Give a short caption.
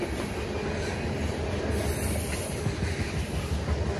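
Freight train of covered hopper cars rolling past: a steady rumble of steel wheels on rail with scattered clicks.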